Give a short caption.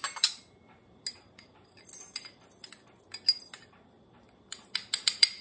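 Metal teaspoon clinking and scraping against a small glass bowl while loose dried ginger and spearmint tea is scooped into a teapot: quick, irregular clinks, each with a brief high ring.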